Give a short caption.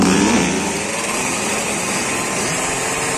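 Several classic two-stroke motocross bikes riding a dirt track, their engines revving up and down over one another.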